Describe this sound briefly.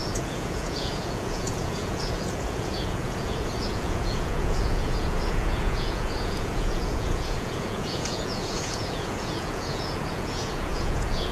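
Small birds chirping over steady outdoor background noise, with a low rumble that swells a few times.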